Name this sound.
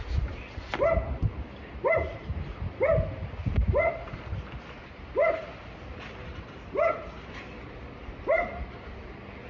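dog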